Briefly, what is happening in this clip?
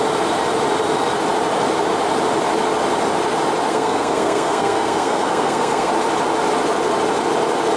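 Northern Class 150 Sprinter diesel multiple units' underfloor engines running, a steady diesel drone.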